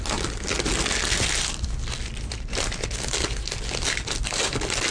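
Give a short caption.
Donruss Elite football trading cards being flipped through and shuffled by hand, with foil pack wrappers crinkling: an irregular run of rustles and snaps.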